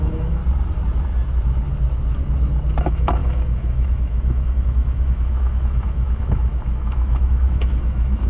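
Steady low rumble heard from inside a stationary car, with passing cars' engines rising in pitch as they pull away near the start and again near the end. There are two sharp clicks a little over two and a half seconds in.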